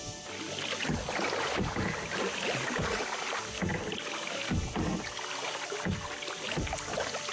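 Double-bladed kayak paddle strokes, the blades dipping and splashing in the water about once a second in an even rhythm.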